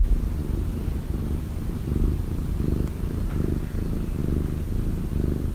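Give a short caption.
Tortoiseshell cat purring steadily and rhythmically close to the microphone.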